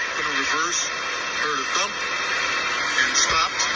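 A man's speech from a TV news report playing back, quieter than the nearby voice and with a radio-like sound.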